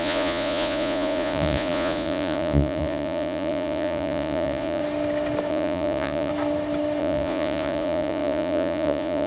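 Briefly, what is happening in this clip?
A steady low hum at two constant pitches over a wind-like hiss on the camcorder's microphone.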